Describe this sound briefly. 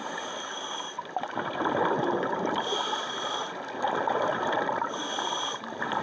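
Scuba diver breathing through a regulator underwater: a short hissing inhale with a high whistle.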